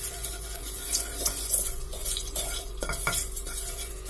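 Wooden spatula stirring sugar in hot oil in a stainless steel pot, scraping and knocking on the pot a few times over a faint sizzle. The sugar is melting, the first stage of cooking caramel colouring.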